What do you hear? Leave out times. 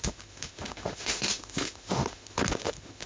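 Handling noise.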